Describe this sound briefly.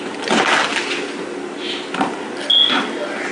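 Kitchen knife chopping through fresh pineapple onto a plastic cutting board.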